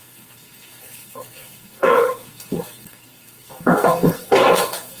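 Spatulas, one of them wooden, scraping and knocking in a skillet of fried rice as clumped day-old rice is broken up and stirred. A handful of separate scrapes start about two seconds in, and the loudest come near the end.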